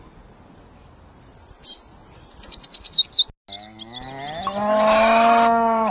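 Birds chirping in quick high twitters and trills, then a cow lows once, one long call of about a second and a half.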